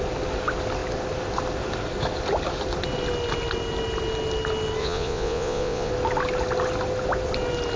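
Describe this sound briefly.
Electric fish shocker whining steadily at a mid pitch, wavering slightly, with fainter higher tones cutting in and out.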